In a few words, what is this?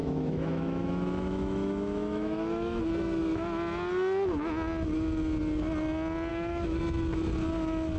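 motorcycle engine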